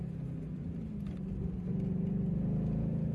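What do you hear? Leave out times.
Car engine heard from inside the cabin, repeatedly revving up under throttle and easing off as the car accelerates and slows, its pitch rising and falling many times.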